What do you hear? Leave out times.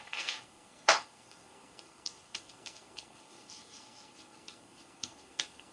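Irregular light clicks and taps.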